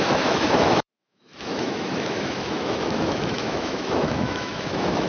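Rain falling on an umbrella held over the microphone, a steady noisy hiss with a low rumble. It cuts out abruptly for a moment about half a second in, then resumes.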